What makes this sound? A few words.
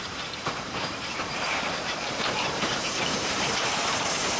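steam train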